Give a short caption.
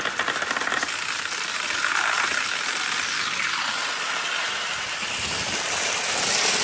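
Dozens of glass marbles rolling down wet marble-run chutes, a dense continuous clatter of clicks as they knock against each other and the chute walls.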